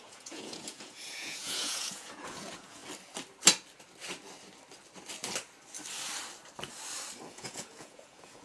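Handling noise: scattered light knocks and clicks with stretches of rustling, and one sharp click about three and a half seconds in.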